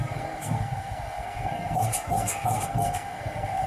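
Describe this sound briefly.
Large tailor's scissors cutting through fabric in several short runs of snips, faint.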